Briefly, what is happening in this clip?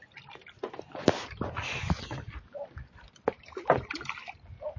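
Water splashing and sloshing in irregular bursts as a fisherman works his hand and line over the side of a small outrigger boat.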